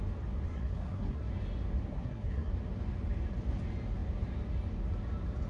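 Steady low rumble of an idling vehicle engine, heard from inside a car's cabin.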